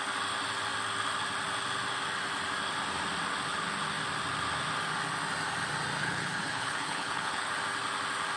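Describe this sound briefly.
Electric drill spinning a wire brush made from clutch-cable inner wire inside the ports of a motorcycle cylinder head, cleaning them out.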